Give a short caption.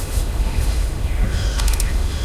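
Small birds chirping repeatedly in short, downward-sweeping calls over a steady low rumble.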